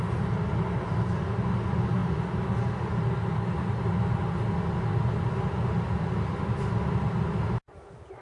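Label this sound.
mechanical drone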